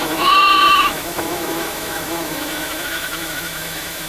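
A lamb gives one short, faint bleat about half a second in; otherwise near silence.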